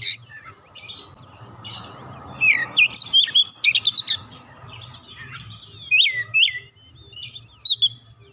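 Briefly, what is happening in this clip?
Oriental magpie-robin singing loudly, in repeated phrases of rising and falling whistles mixed with harsh rattling chatter, with short pauses between phrases.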